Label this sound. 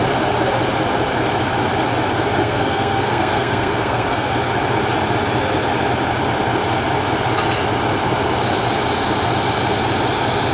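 diesel railcar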